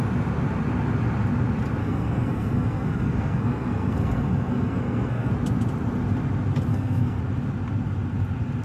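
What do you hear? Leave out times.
Engine and road noise heard inside a car's cabin as the car pulls away from a stop and drives on.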